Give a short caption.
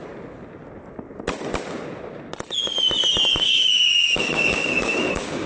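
Fireworks display.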